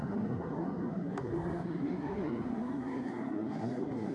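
Several BriSCA F1 stock cars' V8 engines running hard around the track, their notes rising and falling as they lift and accelerate. A single sharp click is heard about one and a half seconds in.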